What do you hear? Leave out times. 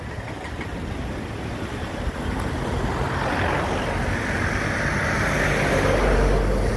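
Diesel truck engines of a concrete mixer truck and a truck-mounted concrete pump running steadily.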